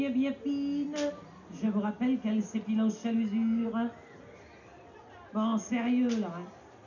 Esplanade, Saint-Omer, France - St-Omer - ducasse
St-Omer (Nord)
Ducasse - fête foraine
Ambiance - extrait 1
Fostex FR2 + AudioTechnica BP4025